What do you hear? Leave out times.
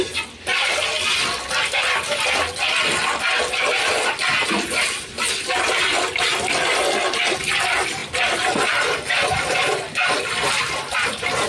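Cow being milked by hand into a metal pail.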